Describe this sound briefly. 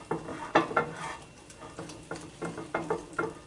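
A utensil stirring wet banana bread batter in a bowl, with irregular clinks and scrapes against the bowl.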